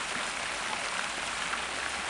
Latvia, Rundale, fountain at Rundale manor
great Rundale manor, with botanical garden and fountain